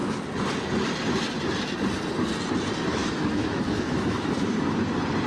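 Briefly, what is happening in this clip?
Freight train tank cars rolling past at a steady speed: a continuous rumble of steel wheels on the rails, with repeated clicking as the wheels cross rail joints.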